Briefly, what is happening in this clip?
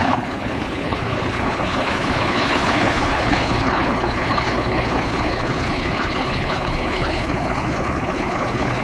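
Scania K400 coach's diesel engine running as the bus drives off, amid road traffic.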